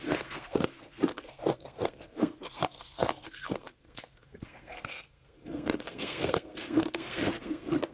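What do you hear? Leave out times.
Crisp, dry blender-shaved white ice crunched between the teeth in quick, dense bites, picked up close on a clip-on microphone.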